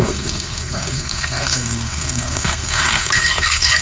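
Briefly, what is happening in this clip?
Masala-coated fish slices sizzling in a pan over a wood fire, with a crackling hiss throughout. A metal spatula scrapes and clicks against the pan as the pieces are lifted out.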